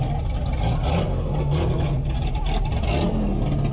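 A modified off-road jeep's engine running under throttle as the jeep drives past close by through mud.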